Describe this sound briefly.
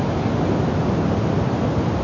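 Masutobi Falls on the Katashina River, a short cascade over a rock step, pouring steadily into a pool: an even, unbroken rush of falling water.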